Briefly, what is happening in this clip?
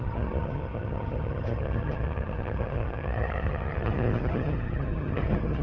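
Alstom Citadis tram running along the track, heard from inside the car just behind the driver's cab.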